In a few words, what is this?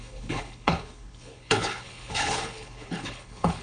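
stir-frying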